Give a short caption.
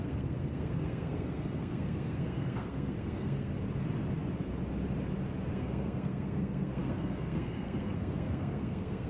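Double-stack freight train rolling by: a steady rumble of the cars on the rails, with faint wheel squeal now and then.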